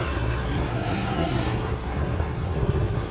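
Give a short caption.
Metra commuter train pulling away and receding, with the rumble of its cars and the steady drone of the diesel locomotive at the far end of the train. Wind is buffeting the microphone.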